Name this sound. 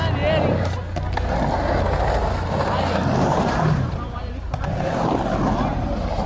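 wheels rolling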